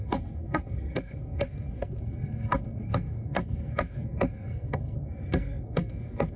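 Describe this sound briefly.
Kizer Justice II fixed-blade knife with a D2 steel blade chopping into a piece of wood.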